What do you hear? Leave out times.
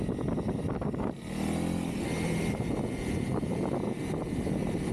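Honda CRF300L dual-sport motorcycle's single-cylinder engine running under way, its engine speed rising and falling.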